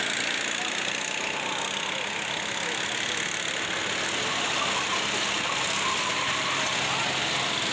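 Go-kart engines running on the circuit, a steady engine drone that swells gently toward the end.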